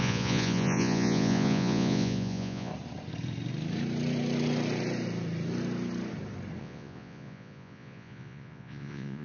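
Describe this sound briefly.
Homemade minibike powered by a walk-behind-tractor engine, riding out of sight. The engine note goes up and down as it revs and changes speed.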